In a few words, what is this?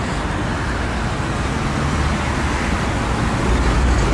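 car engine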